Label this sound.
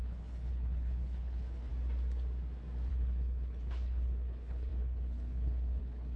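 wind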